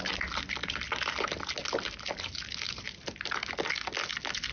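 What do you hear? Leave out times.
Soaked, mushy bar soap being lathered into thick foam: a dense, irregular run of soft wet clicks, squelches and crackles.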